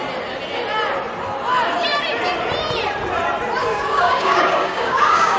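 Several voices talking and calling out over one another in a large hall, with a few high shouts about one and a half to two and a half seconds in.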